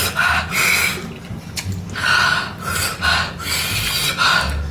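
Several people taking a quick series of sharp, hissing breaths in and out through the mouth, gasping from the burn of extremely spicy nuclear fire noodles.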